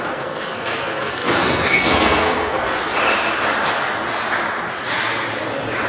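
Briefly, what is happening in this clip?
Celluloid table tennis balls ticking off bats and tables in a quick series of sharp clicks, with voices murmuring in the background.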